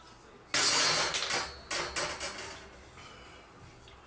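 Metallic clatter of a steel rule let go from its bend and set down on the workbench, dying away over about a second, followed by a few lighter knocks as the board is handled.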